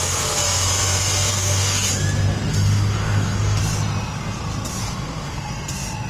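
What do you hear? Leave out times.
Three-stage PCP hand pump being stroked to fill a tank with air.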